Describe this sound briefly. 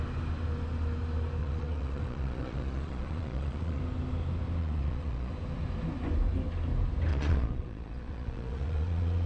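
Ship's diesel machinery droning steadily.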